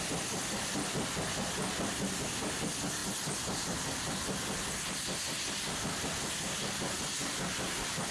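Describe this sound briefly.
Steam locomotive sound from a double-headed HO-scale model train of Italian FS steam locomotives, class 640 leading, running steadily, with a continuous steam hiss and the clatter of wheels over the track.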